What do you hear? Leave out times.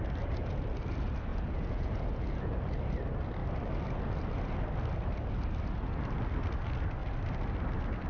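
Wind buffeting the microphone in flight, a heavy steady rumble.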